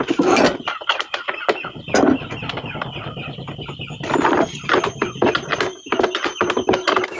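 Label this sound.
chicken and tools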